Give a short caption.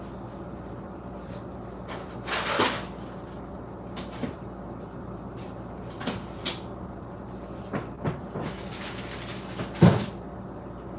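Scattered knocks and rustling of items being handled, moved and set down on a table.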